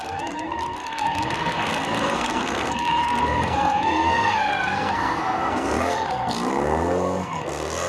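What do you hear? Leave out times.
Car tyres squealing without a break as cars spin donuts on pavement.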